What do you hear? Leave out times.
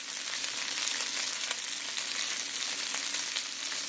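Slices of Chinese carrot rice cake (white radish cake) sizzling steadily in hot oil in a nonstick frying pan, with a few brief lulls.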